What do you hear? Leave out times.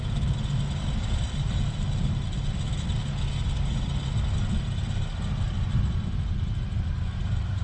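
Kawasaki Versys 250 motorcycle running at a steady cruise, its engine hum mixed with a constant low wind rumble on the microphone.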